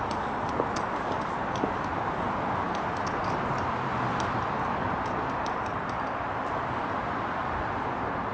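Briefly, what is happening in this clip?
Steady roar of traffic tyres and engines on the A40 dual carriageway overhead, heard from underneath the concrete viaduct.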